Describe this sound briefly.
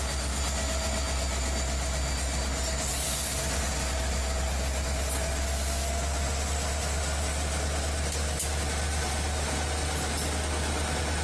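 Freight train rolling past with a steady, heavy low rumble.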